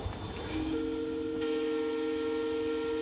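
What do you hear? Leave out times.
Miniature train locomotive sounding its chime horn while it runs along the track: two long blasts, a short toot, another long blast and a final short toot, the long-long-short-long pattern used for a grade crossing. A steady low rumble of the running train and its wheels on the rails continues between the blasts.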